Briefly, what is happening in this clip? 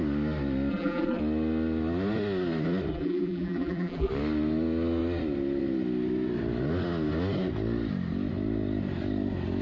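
Motocross bike engine, heard from on the bike as it is ridden hard around the track: the revs climb and drop again and again as the throttle is opened and shut through the corners and jumps.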